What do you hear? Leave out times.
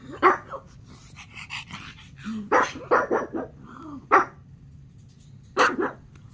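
A pug barking at the television: about ten short, sharp single barks at irregular intervals, some in quick pairs.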